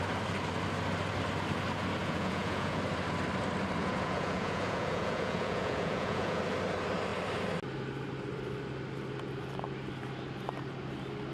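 LOVOL RG108 Plus V2.0 tracked rice combine harvester running as it cuts rice, a loud, dense mechanical din. About seven and a half seconds in it drops suddenly to a quieter, steadier running sound with a low even hum and a couple of small clicks.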